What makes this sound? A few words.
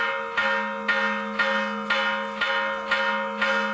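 church bell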